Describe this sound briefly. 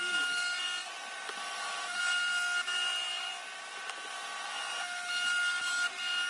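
Table-mounted router running with a bearing-guided roundover bit cutting along the edge of a wooden frame part: a steady motor whine with a noisy cutting sound that swells and eases as the bit bites.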